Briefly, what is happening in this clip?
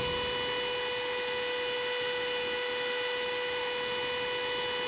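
A powerful electric motor spins a 3D-printed PLA centrifugal fan at a steady, high whine.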